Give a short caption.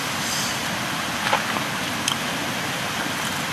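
A steady rushing hiss runs throughout.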